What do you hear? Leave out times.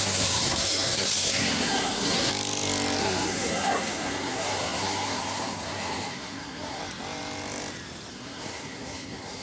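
Small 40cc two-stroke pocket bike engine revving hard as the bike pulls away.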